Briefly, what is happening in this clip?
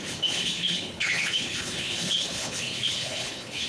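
Baby chick and young budgie chirping.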